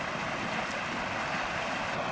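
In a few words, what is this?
mud pot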